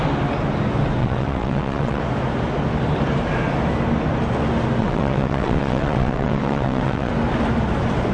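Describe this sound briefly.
Boat engines running, mixed with water noise and faint voices.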